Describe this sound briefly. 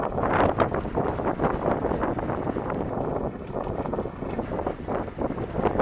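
Wind buffeting the microphone in gusts: a loud, low, irregular rumble.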